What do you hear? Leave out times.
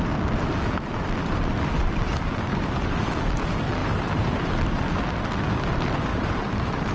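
A steady, loud rushing noise, with a few faint snaps and rustles of dry branches being broken and gathered.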